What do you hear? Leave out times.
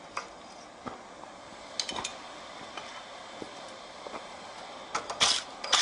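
Sharp metallic clicks and clinks of steel tools against a hot iron bar and a steel bending jig held in a vise, scattered through.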